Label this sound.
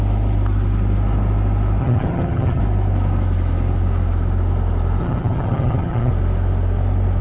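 tractor engine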